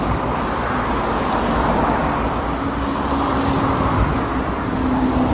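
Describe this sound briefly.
Steady street traffic noise from a nearby road.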